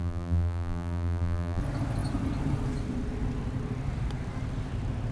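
A car engine running at low speed, a steady low rumble.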